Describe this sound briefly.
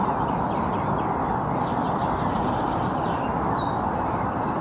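Small birds chirping and trilling in short high phrases over a steady background hiss.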